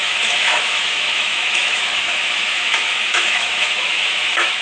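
Diced ridge gourd sizzling in oil in a metal kadai while being stirred with a metal spatula. The spatula scrapes and knocks against the pan a few times, most sharply about three and a half seconds in and near the end.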